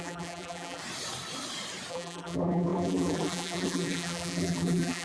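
A steady hiss of heavy rain and wind, then, about two and a half seconds in, a sudden loud thunderclap that rumbles on in swells to the end, following a close lightning flash.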